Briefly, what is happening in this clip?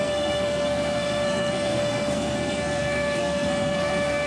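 Tractor-drawn Hasatsan H 1800 hazelnut harvester running as it sweeps up the ground: a loud, steady machine noise with a steady whine over it.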